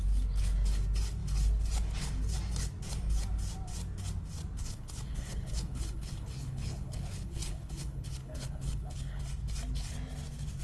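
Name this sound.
paintbrush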